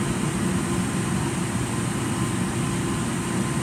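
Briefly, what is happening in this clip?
Steady hum of a ventilation fan.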